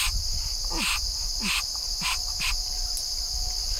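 Weekend Warrior duck call blown in five short, soft notes, each falling in pitch. A steady chorus of crickets or other insects runs underneath.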